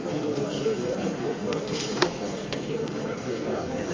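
Steady murmur of many voices chatting in a large indoor hall, with a few sharp clicks or knocks scattered through it, the sharpest a little over two seconds in.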